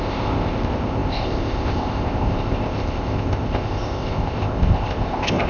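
Bicycle towing a trailer rolling along a street: steady wind rush on the action-camera microphone with tyre and road noise. A few light rattles come about five and a half seconds in.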